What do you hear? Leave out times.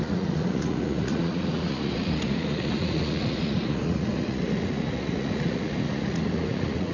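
Airliner cabin noise from inside the cabin: a steady engine drone and rumble as the plane moves along the ground.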